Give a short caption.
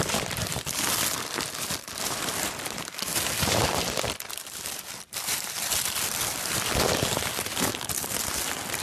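Plastic mailer bag and the clear plastic wrapping of a backpack crinkling and rustling as they are handled, continuous, with several louder surges.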